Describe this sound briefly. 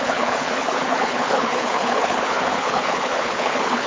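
Waterfall, many thin streams of water falling into a pool: a steady, even rush of water.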